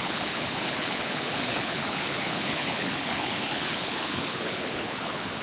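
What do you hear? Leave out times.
Waterfall pouring down a rock face into a pool.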